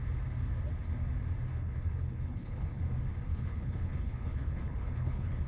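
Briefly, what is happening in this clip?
BMW 530d's straight-six turbodiesel engine and road noise heard from inside the cabin while the car is driven hard, a loud steady low drone. The engine note rises and falls a few times as the car accelerates and slows for corners.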